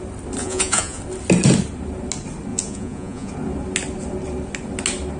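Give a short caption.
Light clicks and taps of food preparation: metal tongs setting fried chicken nuggets down onto lettuce on a ceramic plate.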